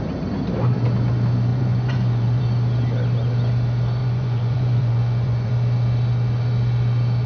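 Hydraulic power unit of a HySecurity SwingRiser gate operator starting about half a second in and running with a steady low hum as it drives the swing gates open.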